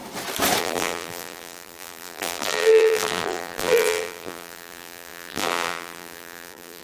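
A foil balloon being batted by hand: a few thumps, the sharpest about five and a half seconds in.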